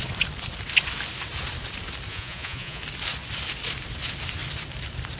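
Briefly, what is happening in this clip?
Small birds pecking seed in a stone dish feeder: a busy, irregular patter of light clicks and taps.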